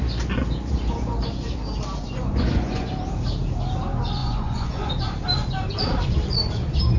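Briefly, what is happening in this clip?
Rural backyard ambience: small birds chirping in short high calls scattered throughout, with chickens clucking, over a steady low rumble.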